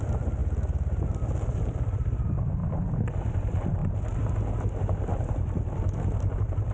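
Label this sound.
motorcycle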